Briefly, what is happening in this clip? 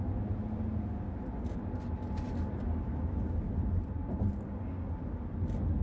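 Steady road and engine rumble inside a moving car's cabin, as picked up by a dashcam microphone.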